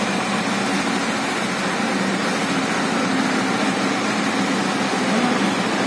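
KTM Duke 390 BS6's single-cylinder engine idling steadily.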